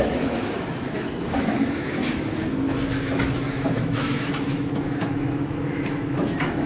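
Toshiba passenger lift's stainless-steel doors sliding open, then a steady hum from the lift with a few light clicks, the last as the door-close button is pressed near the end.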